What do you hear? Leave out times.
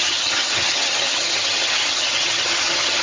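Breaded fish fillets frying in shallow oil in a nonstick skillet: a steady, loud sizzle, with a few light clicks of the spatula against the pan.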